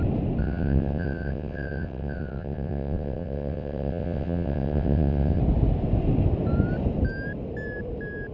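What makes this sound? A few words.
variometer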